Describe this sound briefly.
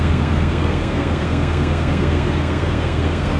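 Greenhouse fans running: a steady low hum with an even rush of moving air.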